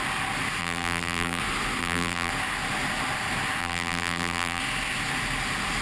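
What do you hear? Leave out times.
Sea-Doo RXT 260iS jet ski running at speed, a loud steady rush of engine and water.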